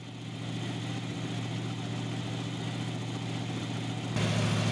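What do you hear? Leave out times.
Glider launch winch's engine running steadily.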